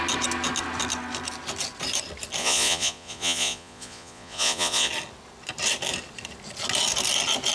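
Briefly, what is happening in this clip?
Table knives sawing through steak and scraping on iron steak plates, in short irregular bursts of cutting.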